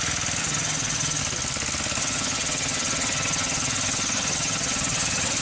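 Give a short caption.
Miner's tractor engine running steadily under way, a loud, rapid, even chugging.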